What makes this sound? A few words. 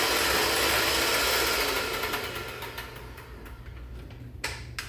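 hand mixer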